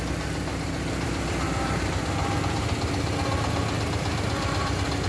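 Homemade three-wheeled công nông farm truck's single-cylinder diesel engine chugging steadily as it drives slowly with a load of bricks.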